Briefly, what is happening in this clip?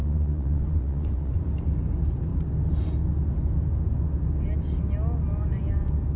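Steady low rumble of a car's engine and tyres on the road, heard from inside the cabin while driving.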